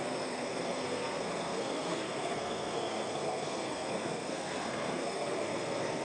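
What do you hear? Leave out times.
Steady din of a busy trade-fair hall.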